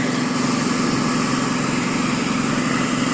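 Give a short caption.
A motor vehicle engine running steadily, a constant hum under steady outdoor noise.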